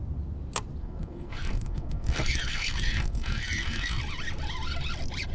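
Fishing reel working during slow-pitch jigging: its mechanism gives a dense, rapid clicking ratchet for about four seconds, starting near one and a half seconds in. A single sharp click comes about half a second in.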